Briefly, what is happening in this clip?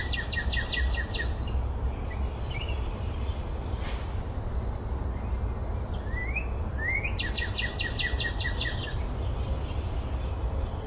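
Small songbirds chirping over a steady low outdoor rumble.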